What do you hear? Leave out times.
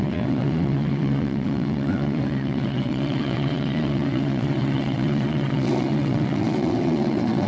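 Engines of classic cars and a vintage pickup rolling slowly past in a line, a steady low engine rumble throughout.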